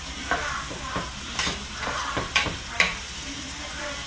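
Wooden spoon stirring sautéing garlic, onion and tomato in a frying pan, knocking and scraping against the pan about five times at uneven intervals over a steady sizzle.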